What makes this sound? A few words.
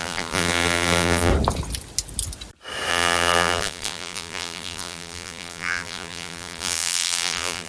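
blowing on fire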